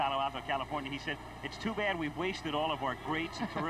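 Speech only: a man talking at a lower level than the hosts, most likely the 1980 TV broadcast's play-by-play announcer under the game footage.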